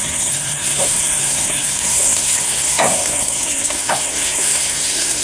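Chicken drumsticks sizzling on a hot grill grate as they are turned over with metal tongs, with a few light clicks of the tongs around the middle.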